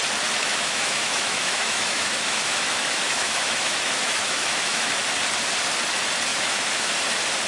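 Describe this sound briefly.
Mountain stream water rushing and splashing over rocks in a small cascade, a steady even rush.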